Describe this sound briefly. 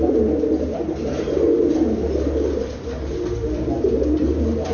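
Iraqi fancy pigeons cooing continuously, several voices overlapping, with a few sharp clicks now and then.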